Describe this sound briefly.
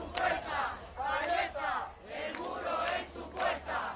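Crowd of protesters chanting a slogan together.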